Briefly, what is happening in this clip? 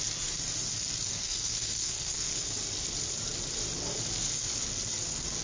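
Sliced onions sizzling in hot oil in an iron karahi: a steady high hiss as they fry toward light brown.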